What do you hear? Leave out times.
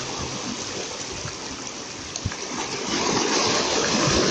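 Seawater washing and lapping around rocks at the shoreline.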